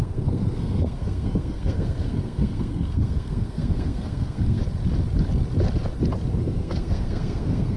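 Wind buffeting the microphone of a camera on a moving bicycle: a loud, gusty low rumble.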